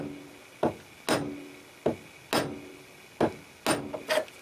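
Plastic hammer tapping the metal vial tube of a Starrett 98-8 machinist level, held in copper soft jaws in a vise, to drive it down and seat it. About seven sharp taps, half a second to a second apart, each with a short ring, then a couple of lighter taps near the end.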